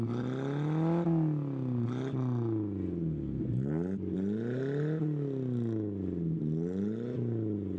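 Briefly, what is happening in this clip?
1971 Datsun pickup's swapped-in Datsun 1200 (A12) four-cylinder engine, heard at its exhaust tip, being blipped over and over: about a dozen quick revs.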